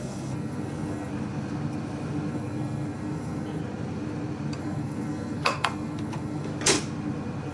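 A ceramic rice bowl clinking twice against a rice cooker's inner pot as rice is scooped, about a second apart near the end, the second clink louder, over a steady mechanical hum.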